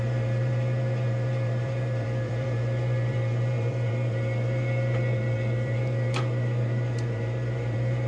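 Willis 1440 engine lathe running at 140 rpm with the threading lever engaged, the lead screw driving the carriage for 13 threads per inch: a steady motor and gear-train hum with a few steady whines. Two short clicks about six and a half seconds in.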